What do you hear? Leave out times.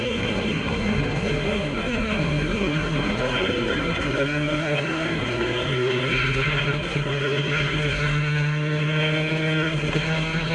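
Kawasaki ZX-10R inline-four motorcycle engine in an MK Indy kit car, heard from the cockpit at speed on track.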